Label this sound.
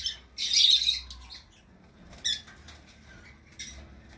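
lovebird chick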